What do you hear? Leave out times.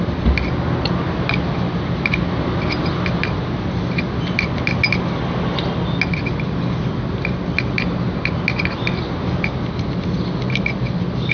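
Toothbrush scrubbing dirt out of an alloy wheel's wet centre-cap recess: faint, irregular small ticks and clicks over a steady low hum.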